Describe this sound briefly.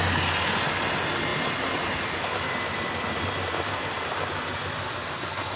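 OO-gauge model diesel locomotive and coaches running on the track: a steady electric-motor hum and rattle of wheels on rail. It grows louder.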